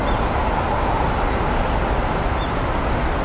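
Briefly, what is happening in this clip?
Insects chirping in runs of rapid, evenly spaced pulses, with a few short faint bird chirps, over a steady low background rumble.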